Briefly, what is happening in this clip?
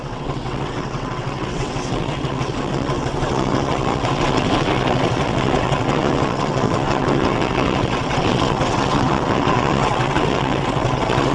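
Fowler agricultural steam traction engine No. 9689 running as it approaches.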